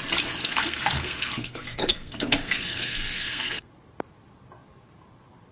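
Water running from a tap and splashing into a sink, a steady hiss that cuts off suddenly almost three and a half seconds in. A single faint click follows.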